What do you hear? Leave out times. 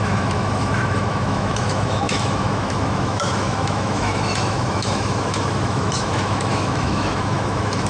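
A few short sharp clicks of a metal spoon and cup knocking against a stainless steel pot of cooked lentils.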